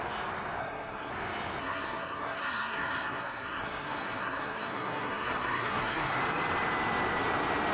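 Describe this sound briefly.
Airbus A321neo's Pratt & Whitney PW1100G geared turbofan engines during landing and rollout, growing steadily louder as the jet nears.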